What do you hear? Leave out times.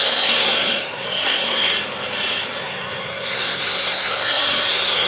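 Hand turning chisel cutting into a wooden spindle spinning on a lathe: a scraping hiss that swells and dips with each pass of the tool.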